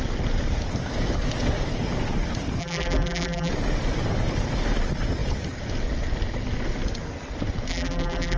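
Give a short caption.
Wind buffeting a GoPro's microphone during a fast mountain bike descent, mixed with the rumble of knobby tyres on packed dirt and the clicks and rattles of the bike over bumps.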